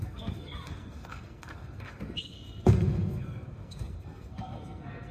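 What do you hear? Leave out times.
Dodgeball game play.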